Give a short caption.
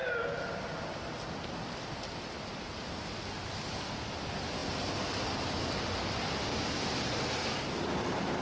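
Fire engine sirens in city traffic.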